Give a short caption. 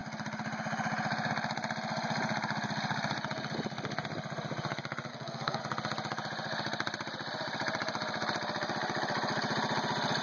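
Wisconsin air-cooled engine on an Ottawa Buzzmaster tree saw running steadily at speed, spinning its circular blade, with a rapid even firing beat.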